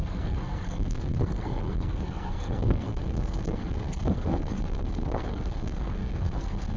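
Suzuki motorcycle engine running while riding at road speed, under a steady rumble of wind on the microphone.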